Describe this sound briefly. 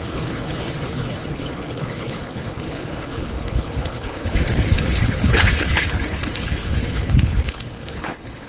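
Bicycle rolling along a paved street: a steady rumble of tyres and air with scattered light clicks and rattles.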